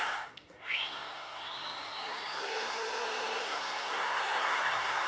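A trim router's motor running, cutting out briefly about half a second in, then spinning back up. A whine rises in pitch over about two seconds and settles into a steady high-speed shrill whine, which grows louder at about four seconds.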